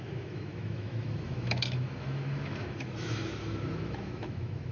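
A few light metallic clicks and a short scrape of a box-end wrench working a rocker-arm adjuster lock nut while the valve clearance is set, over a steady low hum.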